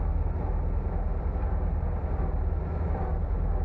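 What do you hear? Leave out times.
Tractor engine running steadily under way, heard from inside the cab as a constant low drone.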